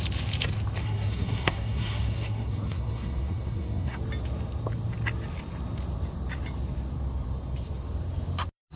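A steady high-pitched insect chorus fills the background. Over it come scattered clicks and rustles of dry leaf litter and twigs as a wild mushroom is dug out by hand with a blade. The sound breaks off briefly near the end.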